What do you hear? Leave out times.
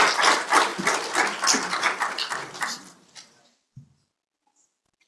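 Audience applauding in a large hall.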